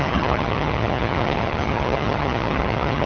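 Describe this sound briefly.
The Salmon River flowing: a steady rushing of moving water.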